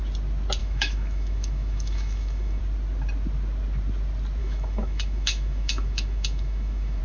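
Metal kitchen tongs clicking against a frying pan and a ceramic plate as spaghetti is served. There are two sharp clicks about half a second in and a quick run of about four near the end.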